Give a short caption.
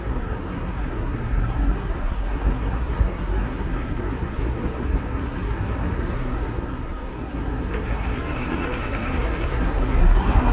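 City street traffic.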